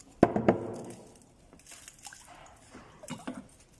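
Kitchen work at a stainless steel pot: two sharp knocks about half a second in, then faint wet sounds and a few small clicks as a utensil is worked in the pot.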